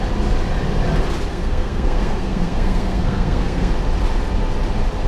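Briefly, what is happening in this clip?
Cabin ride noise of a 2003 Gillig Phantom transit bus under way: steady engine and road rumble with a constant hum.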